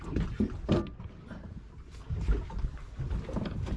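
Wind rumbling on the microphone and water sloshing against the hull of a small boat on open water, with a sharp knock about a second in.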